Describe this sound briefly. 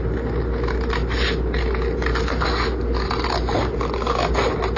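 Craft scissors cutting through paper.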